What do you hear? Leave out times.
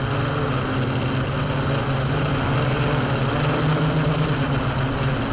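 Yuneec Q500 quadcopter's electric motors and propellers running steadily in flight, a loud, even hum.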